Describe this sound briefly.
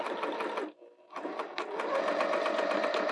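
Domestic sewing machine stitching through a webbing strap.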